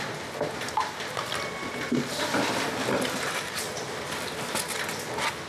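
Scattered light taps and clicks with soft rustling: playing cards being laid down and handled on a wooden bench, along with fried snacks picked from a plate. Three sharper clicks come within the first two seconds or so.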